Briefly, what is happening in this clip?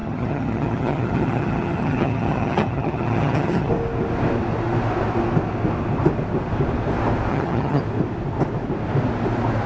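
CPTM series 8500 electric multiple unit running into a station platform.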